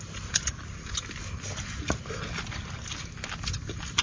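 Scattered small clicks and smacks of several people eating with their hands from a shared spread of rice and sea urchin kinilaw, over a faint steady background.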